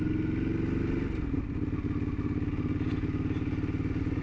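Ducati Hyperstrada's L-twin engine running at a steady cruise, heard from on board the bike; its pitch creeps up slightly, dips briefly about one and a half seconds in, then holds steady.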